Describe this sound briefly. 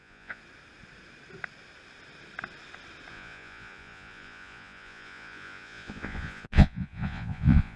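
Rushing whitewater of river rapids heard from inside a raft as a steady hiss.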